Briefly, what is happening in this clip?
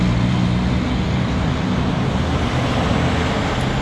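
Steady low engine drone.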